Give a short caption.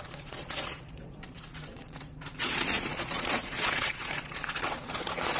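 A sheet of white paper crinkling and rustling as it is folded and wrapped around a rolled paratha.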